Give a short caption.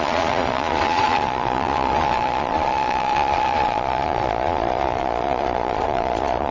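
A pair of Class 67 diesel locomotives working under power, their EMD two-stroke V12 engines giving a loud, steady thrash with a couple of held tones, fading steadily as the train pulls away.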